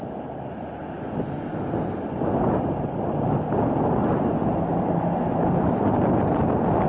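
Strong wind buffeting the microphone in uneven gusts, growing louder about halfway through, with a faint steady low hum underneath.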